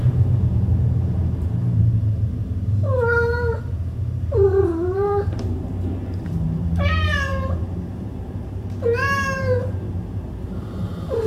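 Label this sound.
cat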